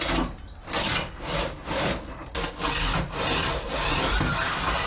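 Metal tool scratching back and forth on a truck's sheet-steel firewall, marking where the brake booster's bolt holes will be punched: rough scraping strokes about two a second.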